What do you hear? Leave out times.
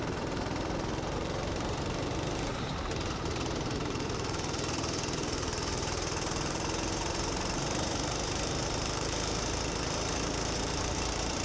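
Rental go-kart's small engine running at racing speed, its pitch rising and falling through the corners, heard from a helmet-mounted camera with wind rushing over it.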